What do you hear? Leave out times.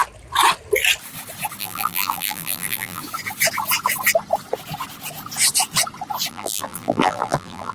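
Irregular sharp clicks, taps and short scrapes of small hand work on miniature building materials, some coming in quick runs.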